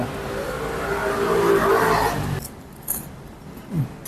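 Roadside background of a motor vehicle going by and voices, which drops away suddenly about two and a half seconds in. A light metallic clink of cutlery follows, then a soft thump at the end.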